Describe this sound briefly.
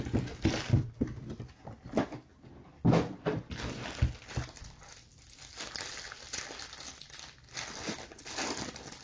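Trading-card packs being taken from their cardboard box and handled: plastic pack wrappers crinkling and rustling in irregular bursts, with a few sharp knocks as packs and box are set down on the table.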